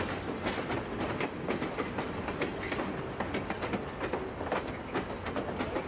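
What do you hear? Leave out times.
Excursion train cars rolling past, the wheels making a steady stream of clicks and knocks over the rail joints.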